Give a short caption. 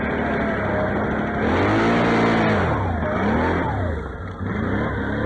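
Can-Am XMR 650 ATV's V-twin engine revving up and down again and again as it is ridden through deep snow, with its pitch rising and falling on the throttle.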